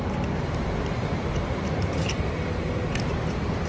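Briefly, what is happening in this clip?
Steady city street ambience: a constant low rumble of traffic, with scattered faint ticks and clicks.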